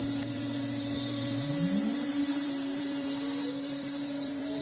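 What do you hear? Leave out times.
Fine Line Automation 4x4 CNC router milling 1/2-inch polycarbonate: the spindle runs steadily at about 17,000 RPM under a constant hiss of air blast at the bit. Machine tones glide up and down in pitch several times as the cutter works along the curves.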